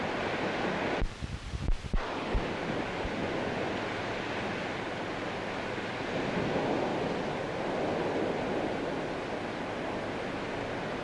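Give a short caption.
Steady hiss and rumble of transfer noise from a silent newsreel film.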